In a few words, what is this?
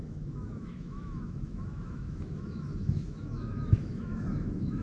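crow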